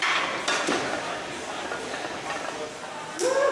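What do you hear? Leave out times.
Loaded barbell set back into the squat rack.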